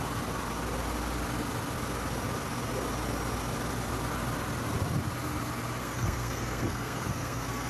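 Epson SureColor V7000 UV flatbed printer running with a steady mechanical hum and low drone while its print carriage sits over the bed with the UV lamp lit. A few brief knocks come a little past halfway.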